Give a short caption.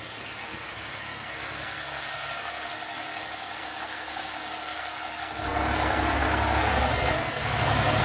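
Diesel engine of a fire department aerial ladder truck idling steadily.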